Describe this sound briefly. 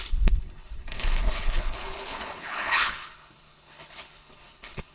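Acrylic scoring cutter drawn again and again along a plexiglass sheet against a clamped straightedge, making repeated scraping strokes to score it for snapping.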